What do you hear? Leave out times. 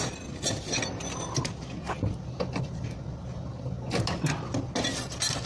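Metal hand tools clinking and knocking against a car's underbody and exhaust hanger: irregular clicks and knocks.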